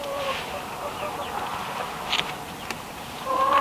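Chickens clucking: faint calls early on, then a loud run of quick, rapid clucks starting near the end.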